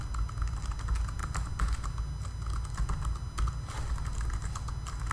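Typing on a computer keyboard: quick, irregular key clicks as text is entered, over a low steady hum.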